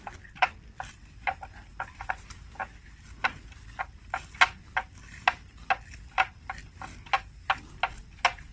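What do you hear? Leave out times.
Water buffalo grazing.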